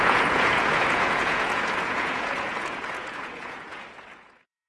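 Large audience applauding, the clapping fading steadily and then cutting off abruptly about four and a half seconds in.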